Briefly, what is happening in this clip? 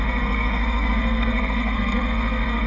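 Kawasaki Ninja 250 parallel-twin motorcycle engines idling steadily, with no revving.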